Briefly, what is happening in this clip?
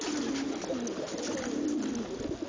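Domestic pigeons cooing almost without pause, a low rolling coo of the kind a male gives while bowing and fanning his tail in courtship display. A few sharp clicks are heard now and then.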